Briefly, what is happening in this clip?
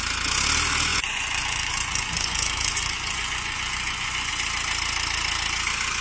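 Tractor engine running steadily.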